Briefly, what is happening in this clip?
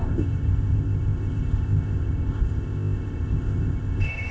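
Dublin Bus city bus running, with a steady low engine and road rumble.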